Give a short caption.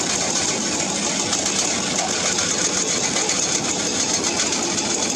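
Hydraulic breaker on a Doosan DX225LCA excavator hammering limestone, a rapid, continuous pounding with the excavator's diesel engine running under it.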